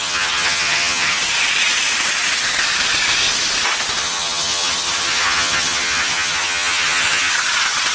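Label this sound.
air tool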